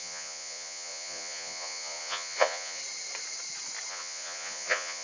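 Steady high-pitched insect drone, with two sharp knocks: a loud one a little over two and a half seconds in and another near five seconds.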